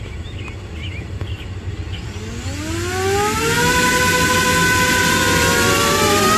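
Five-inch FPV quadcopter's motors and propellers spinning up about two seconds in with a rising whine, then running steadily on the ground, with a brief wobble in pitch near the end. The propellers are now fitted the right way round, and the motors sound better for it.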